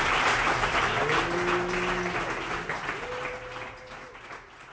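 Audience applauding, the clapping fading out steadily.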